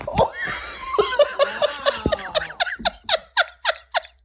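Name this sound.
laughter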